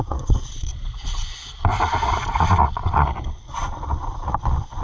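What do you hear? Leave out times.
Footsteps on wooden decking and scuba gear knocking and clinking as divers in full gear walk to the water's entry steps, over a constant low rumble on the microphone.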